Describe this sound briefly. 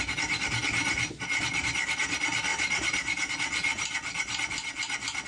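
Hacksaw cutting steel: steady back-and-forth strokes through a Stanley claw hammer head clamped in a vise, each stroke rasping with a metallic ring.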